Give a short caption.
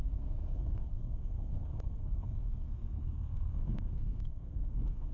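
Steady low rumble of a vehicle driving slowly on an unpaved dirt road, heard from inside the cabin: engine and tyres on gravel, with a few faint knocks from the rough surface.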